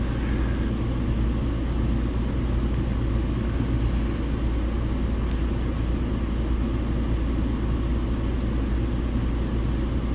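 Steady low background rumble with a faint hum in it, and a few faint light ticks of a hook pick and tension tool working inside a trailer coupler lock.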